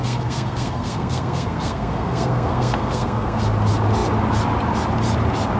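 A cloth pad rubbed back and forth over a car tyre's sidewall, applying tyre shine: a quick swish with each stroke, about three a second, over a steady low hum.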